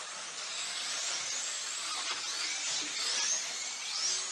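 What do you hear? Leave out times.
1/24 scale slot cars racing, their small electric motors whining high. Several cars overlap, each whine sweeping up and down in pitch, again and again, as the cars speed up on the straights and slow into the banked turns.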